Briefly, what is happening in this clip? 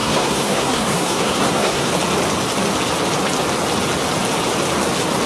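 Steady rain, an even hiss of falling rain with no thunder.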